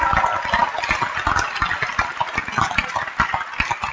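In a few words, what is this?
applause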